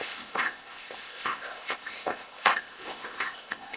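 Spatula stirring and scraping a thick, cooked dal-and-rice mixture around a nonstick kadai, in repeated short strokes about two or three a second.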